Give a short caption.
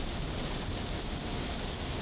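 Large whirlpools over a navigation lock's filling intakes, water churning and being sucked down as the lock chamber fills: a loud, steady rushing rumble.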